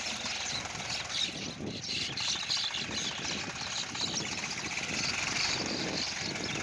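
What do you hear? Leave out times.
Swaraj 960 tractor engine running steadily under load while its rotary tiller churns through the soil.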